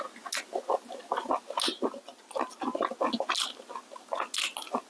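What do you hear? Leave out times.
Close-miked eating of spicy hot pot with chopsticks.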